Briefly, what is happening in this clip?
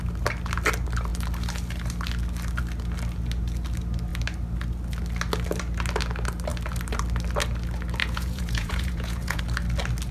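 Wet hands lathering a Tone cocoa butter bar soap: a steady run of squelching and fine crackling clicks from the foam.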